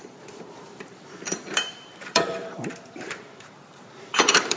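Scattered light metallic clicks and clinks of a locking nut being threaded and gently done up on a tricycle's rear axle, with a denser run of clicks near the end.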